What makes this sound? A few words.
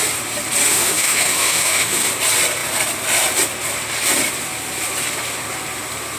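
fire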